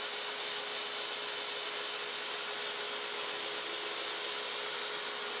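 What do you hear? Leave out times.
Bader 3 belt grinder running, its slack belt section grinding the edge of a large steel Bowie knife in steady sharpening passes: a constant abrasive hiss over a steady motor hum. A coarse 220-grit belt is on the grinder.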